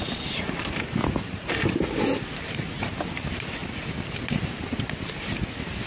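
Scattered single taps and drips, like water drops falling onto the tarp and gear in wet weather, over a faint background.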